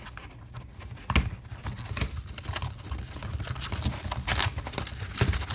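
A cardboard pen box being forced into a clear plastic case by hand: rubbing and scraping of card against plastic with scattered clicks and knocks, the sharpest knock about one and a half seconds in.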